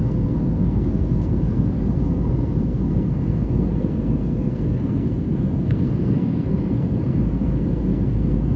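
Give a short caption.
Steady engine and airflow noise inside the cabin of an Airbus A320neo climbing after takeoff, heard by a window seat over the wing, with a faint steady high hum on top.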